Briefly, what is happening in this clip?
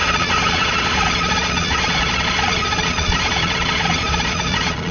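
Laser engraver at work marking an anodized flashlight body.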